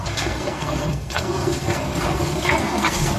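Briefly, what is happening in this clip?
Cow being milked by hand.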